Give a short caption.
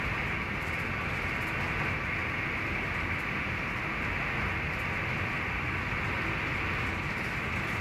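Interior running noise of an SJ X40 (Alstom Coradia Duplex) double-deck electric train at speed: a steady rumble and rolling hiss.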